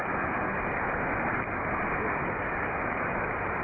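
Shortwave AM radio static on 4.760 MHz: a steady, muffled hiss of band noise from the receiver, with no clear programme audible from the weak station.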